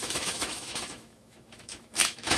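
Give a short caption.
Plastic zip-top storage bag crinkling and rustling as crushed taco shell pieces are shaken out of it.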